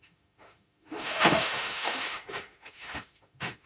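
Loud rustling of a large wrapped flat item being carried and handled, starting about a second in and lasting about a second, then a few shorter, fainter handling noises.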